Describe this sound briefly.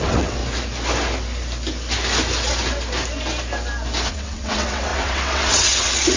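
Rice toasting in hot oil in an aluminium pot on a gas stove, sizzling with a steady hiss.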